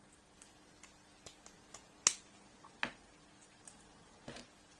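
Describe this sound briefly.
Hands unwrapping and opening chocolate surprise eggs: foil wrapper crinkling and small plastic clicks, in scattered crackles and sharp ticks.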